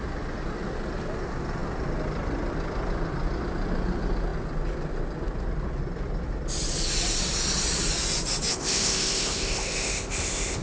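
Hyundai Mighty EX8 truck's diesel engine running as the truck drives off. About two-thirds of the way through, a loud hiss of compressed air from its air brakes starts and lasts about four seconds, broken by a few short gaps.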